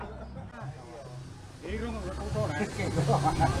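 Background location sound: a steady hiss with faint, distant voices of people talking, growing louder about halfway through.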